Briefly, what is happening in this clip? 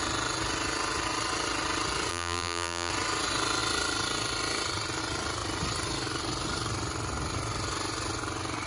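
Dirt bike engine running steadily.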